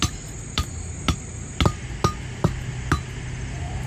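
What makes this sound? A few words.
insects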